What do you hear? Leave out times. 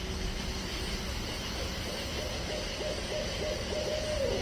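An owl hooting faintly.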